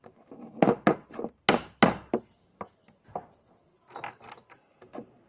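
Irregular knocks and clicks of small metal tools and a plastic 12-gauge shotgun shell being handled and set down on a wooden tabletop during shell reloading, a dozen or so sharp taps with short gaps between them.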